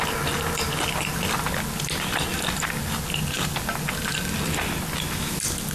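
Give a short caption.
Crunchy eating of a crisp fried avocado egg roll: the wrapper crackling in small clicks as it is broken and chewed.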